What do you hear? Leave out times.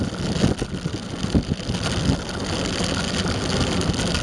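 Eglide electric skateboard riding on pavement: a steady rumble and rapid rattle of the wheels over the asphalt, with wind on the microphone.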